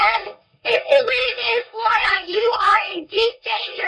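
A young girl's voice singing, in three or four short phrases.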